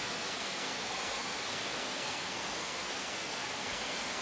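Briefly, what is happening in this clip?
Heavy rain falling in a steady, even hiss.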